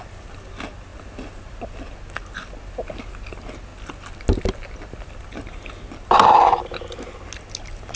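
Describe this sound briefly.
Close-miked chewing and crunching of Oreo cookies, with many small crunches and mouth clicks.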